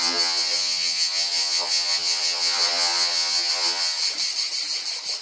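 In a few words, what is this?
waves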